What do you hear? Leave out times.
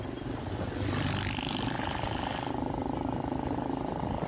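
Motorcycle engine running steadily as it rides along a street.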